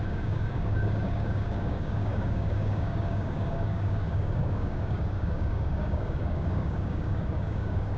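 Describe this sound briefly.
Istanbul M1 metro train running at speed, heard from inside the carriage.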